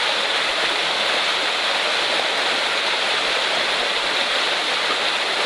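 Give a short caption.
Small forest stream running over rocks and little cascades into pools: a steady rush of water.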